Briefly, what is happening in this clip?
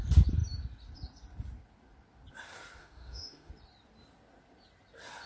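Small birds chirping now and then.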